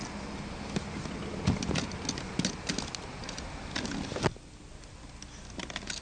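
Handling noise from a handheld camcorder carried on foot over rocky ground: scattered knocks and scuffs over a steady hiss. The loudest is a sharp knock about four seconds in, after which the background drops lower.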